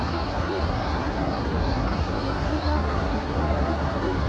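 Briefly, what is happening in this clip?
Steady outdoor rumble and hiss, with small birds chirping in several short runs of high notes over it.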